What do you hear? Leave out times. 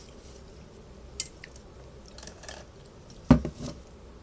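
Dishes and cutlery being handled: a few small clicks and clinks.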